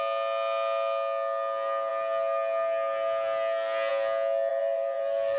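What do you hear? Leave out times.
Federal Signal Thunderbolt 1003 outdoor warning siren sounding a steady alert signal: a loud, unwavering chord of several tones held throughout, its rotating horn turning during the test.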